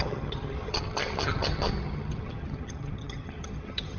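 Short, sharp sucking and slurping noises of cooked freshwater snails being sucked out of their shells. Several come close together in the first half, with fainter ones later.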